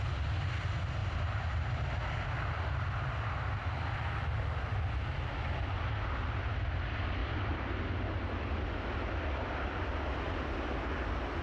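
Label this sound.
jet engine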